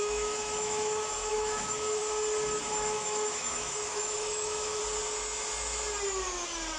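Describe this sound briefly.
Electric router running at high speed as it trims the veneer skin of a hollow-core door flush with the edge, its pitch wavering as it cuts.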